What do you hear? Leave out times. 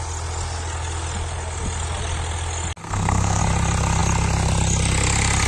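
Tractor engine running steadily with a low hum.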